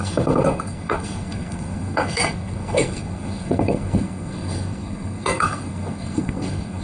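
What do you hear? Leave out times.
Metal measuring cups clinking and tapping against a stainless mesh sieve, each other and the counter while flour is scooped into the sieve: a dozen or so light, irregular clinks and knocks, a few with a short ring.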